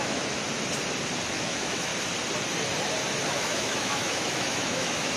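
Steady rushing noise of water, even and unbroken.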